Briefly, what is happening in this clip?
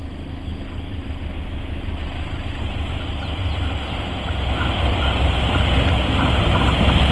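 Diesel locomotive of a passenger train approaching, its engine and wheels on the rails growing steadily louder until it is close and loud.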